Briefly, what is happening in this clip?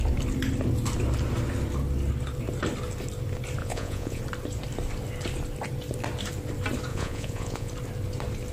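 A person eating: soft chewing with scattered light clicks and taps of hands and food, over a faint steady hum.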